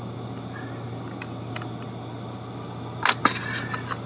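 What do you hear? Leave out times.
Steady low drone of a passing boat's engine, under the rustle and scrape of nylon gill net being handled while fish are picked out.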